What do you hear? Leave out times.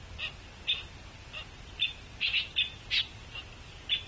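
Juvenile pileated woodpecker begging: short hoarse calls repeated at irregular intervals.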